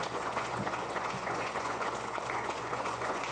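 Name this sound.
applause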